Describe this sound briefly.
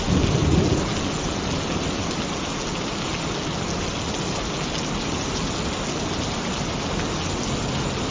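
Heavy rain falling steadily on a tin roof.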